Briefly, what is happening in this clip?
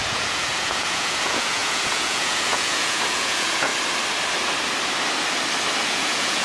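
Todtnau Waterfall, a tall cascade over a rock face, rushing steadily.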